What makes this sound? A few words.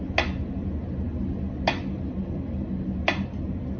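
tapping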